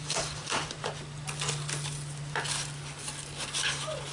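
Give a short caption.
Light rustling and a few short clicks and knocks as hands handle markers, ribbon and a paper gift bag, over a steady low hum.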